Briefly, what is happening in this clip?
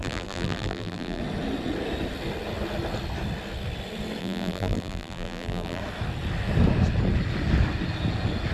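Mountain bike riding down a dry dirt singletrack: wind rushing over the camera microphone and tyres rolling on dirt, with frequent knocks and rattles as the bike goes over bumps. It swells louder in two stretches.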